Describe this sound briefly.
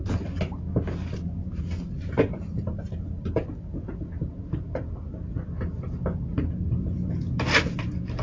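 Chickens pecking and scratching: scattered light taps and rustling.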